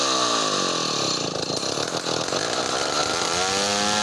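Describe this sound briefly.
Large two-stroke chainsaw running at high revs, ripping lengthwise along a meranti log to cut planks.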